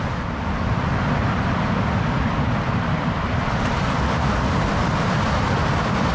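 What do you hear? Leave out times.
Steady outdoor wash of wind and sea on a boulder shore, swelling and easing slowly.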